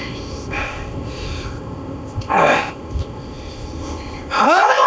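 A person gasping and breathing hard through the burn of an extremely hot chili chip, with hissing breaths and a louder one about halfway. Near the end comes a short, loud vocal cry that rises in pitch.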